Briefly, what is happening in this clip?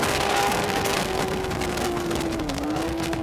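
BMW S1000RR superbike's inline-four engine at high revs, picked up by the bike's own onboard camera at racing speed, over a steady rush of noise.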